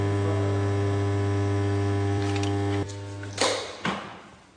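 A workshop electric motor hums steadily with a strong low mains-type tone and cuts off abruptly about three seconds in. Two short hissing bursts follow.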